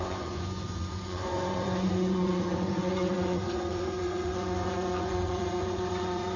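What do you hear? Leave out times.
CNC router spindle running with a 3 mm endmill taking a finishing pass in 304 stainless steel under flood coolant: a steady hum made of several held tones.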